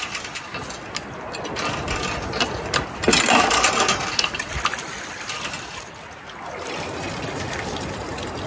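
Hand-operated well pump being worked by its metal lever handle, giving scattered knocks and clanks with one loud clank about three and a half seconds in. From about six and a half seconds in, water runs steadily from the spout into a plastic jug.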